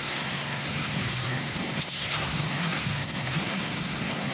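Gram-flour pakoda strips deep-frying in a kadhai of hot oil over a low flame, a steady sizzle, while a slotted spoon stirs and turns them. A low steady hum runs underneath.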